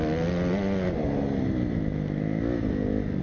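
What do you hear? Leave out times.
Enduro motorcycle engine heard from the rider's helmet, revving up and falling back again and again through the gears as the bike accelerates and backs off, with a few stretches held at steady throttle.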